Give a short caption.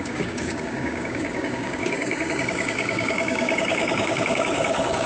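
Small boat's motor running with a steady, pulsing whir, slowly getting louder.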